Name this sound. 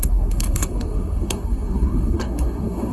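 toy car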